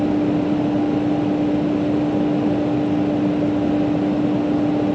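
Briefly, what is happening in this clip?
Hair dryer running steadily: an even rush of air over a constant motor hum.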